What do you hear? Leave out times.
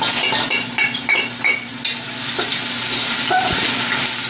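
Sliced onions going into hot cooking oil in a pot and sizzling, with a quick run of sharp taps and scrapes as a wooden spatula pushes them off a plate.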